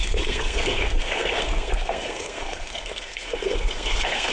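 Water being poured from plastic bottles into a hose, trickling and splashing faintly onto wet mud, with a few small knocks near the end.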